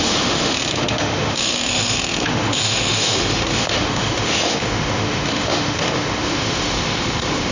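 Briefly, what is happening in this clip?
BMX bike coasting on asphalt.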